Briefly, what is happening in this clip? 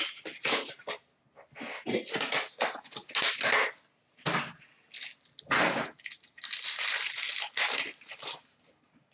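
2018-19 Upper Deck Ice hockey card packs being torn open and their wrappers crinkled, with cards handled: irregular crackling and rustling in short bursts.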